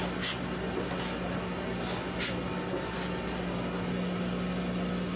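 Koch peanut-connector insertion machine running its drill-and-insert cycle on a wooden board: a loud burst right at the start, then a steady machine hum with a few sharp clicks.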